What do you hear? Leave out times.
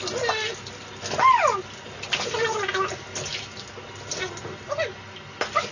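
Water splashing and pouring as a toddler's hair is wetted and washed by hand. The toddler makes several short, high-pitched wordless vocal sounds.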